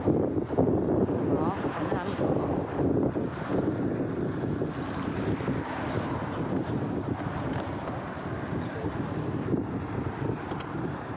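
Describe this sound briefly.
Wind buffeting the microphone, mixed with the steady noise of road traffic passing.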